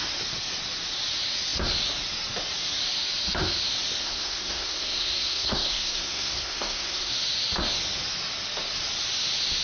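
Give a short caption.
Shark Pocket Steam Mop putting out steam.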